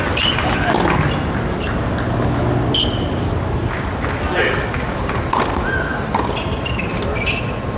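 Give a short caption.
Tennis racket strings striking a tennis ball in practice rallies: a handful of sharp pops at uneven intervals, with short high squeaks in between and background voices.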